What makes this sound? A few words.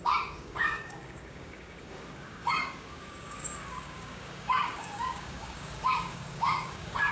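young animal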